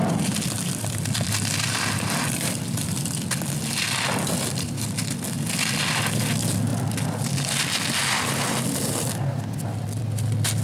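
Hands crumbling soft, dry, porous grey concrete blocks: gritty crunching, with crumbled pieces and grit falling onto a loose pile. The crunching comes in repeated waves, about every two seconds.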